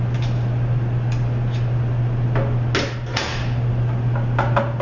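Parts and tools being handled during the teardown of a Subaru 4AT automatic transmission: a few light ticks, two sharper clanks about three seconds in, and a quick run of clicks with a brief ringing tone near the end, over a steady low hum.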